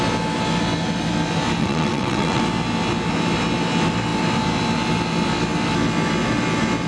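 Air-conditioner condensing unit running steadily, its condenser fan blowing and its compressor humming, with a few steady tones held throughout. Both are running again now that the burned-out fan capacitor has been replaced.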